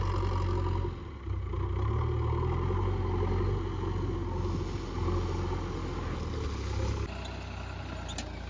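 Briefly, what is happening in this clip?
Heavy diesel machinery engines running hard, revs rising and falling with several brief drops, as a JCB backhoe loader and a New Holland tractor work to free the tractor from mud.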